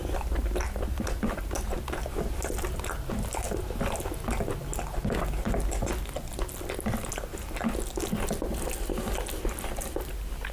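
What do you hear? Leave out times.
Close-up eating sounds of a person chewing and biting chicken and rice.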